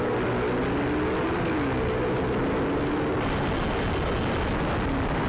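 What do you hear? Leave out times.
Motorcycle engine running at speed under a heavy rush of wind and road noise on the microphone of a camera riding along.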